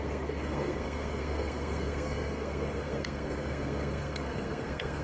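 Steady outdoor background: an even low rumble and hum, with a few faint high chirps and some light clicks in the second half.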